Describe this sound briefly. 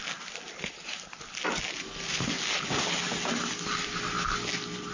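Hands rustling through and parting the breast feathers of a freshly killed wild turkey, with scattered soft crackles and clicks.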